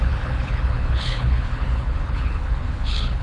Mittags am Seeufer der Landskrone - dichtes Treiben des Seegefieders, Möwen, Enten, Schwäne, Perlhühner - das Rauschen des Strassenverkehrs
soundmap nrw: social ambiences/ listen to the people - in & outdoor nearfield recordings
21 August, 10:03